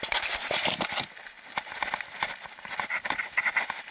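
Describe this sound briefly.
Mountain bike rolling over a gravel track: a light crunching and ticking of tyres and bike.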